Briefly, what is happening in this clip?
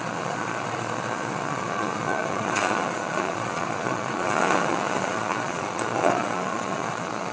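Excavator engine running steadily with a high steady tone over it while it demolishes a wood-frame house. Crashes of splintering wood and falling debris come at intervals.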